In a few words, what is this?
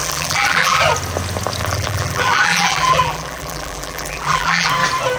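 fowl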